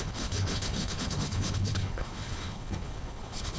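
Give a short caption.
Charcoal scratching across medium-surface drawing paper in quick back-and-forth hatching strokes. There are two runs of strokes.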